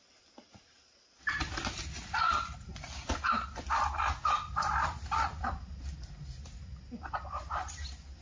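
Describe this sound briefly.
Jungle chickens clucking and squawking in irregular bursts.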